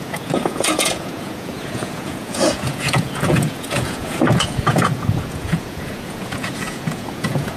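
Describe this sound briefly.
Wooden poles and branches being handled and set against the rock: irregular light knocks, clicks and scraping of wood on wood and stone.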